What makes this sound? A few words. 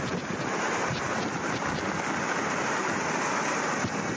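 floodwater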